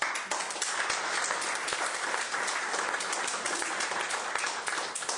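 Small audience applauding, starting suddenly and dying away near the end.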